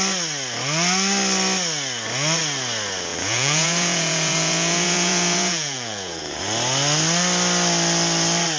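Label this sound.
chainsaw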